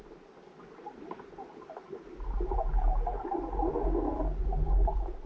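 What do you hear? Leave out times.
Muffled underwater sound picked up by a camera below the surface.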